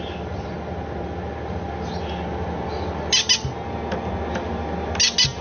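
Young conure chick giving short, harsh squawks in pairs, one pair about three seconds in and another near the end: food-begging calls.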